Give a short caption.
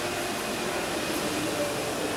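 Steady machinery noise of an industrial workshop: a continuous, even hiss and hum with no distinct strokes or events.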